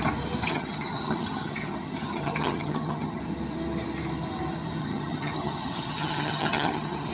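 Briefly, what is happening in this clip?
Hitachi hydraulic crawler excavator's diesel engine running steadily under load as it digs and swings, with several louder bursts of noise as the bucket works the soil and rock.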